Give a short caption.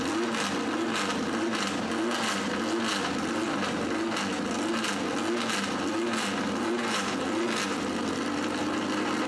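Historic Formula 1 racing engines warming up in the pits. The first idles steadily with a few throttle blips.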